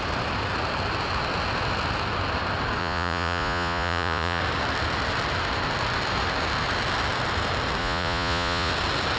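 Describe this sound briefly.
RS-25 liquid-hydrogen/liquid-oxygen rocket engine in a steady long-duration hot-fire test: a continuous, even rushing noise with no breaks or changes in level.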